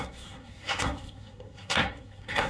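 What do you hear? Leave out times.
Kitchen knife slicing a block of tamarind pulp on a wooden cutting board.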